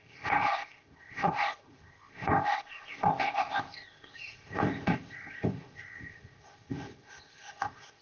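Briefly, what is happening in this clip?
Cleaver-style kitchen knife chopping tomato on a wooden chopping board.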